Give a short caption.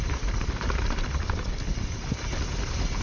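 Wind buffeting the camera microphone in a heavy low rumble, over the noise of a mountain bike's tyres rolling fast on a dirt and leaf trail, with small rattles and ticks from the bike.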